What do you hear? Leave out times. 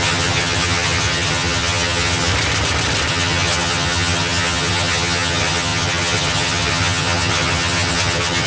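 Bristol Hercules fourteen-cylinder, two-row sleeve-valve radial engine running steadily on its test stand, turning its propeller.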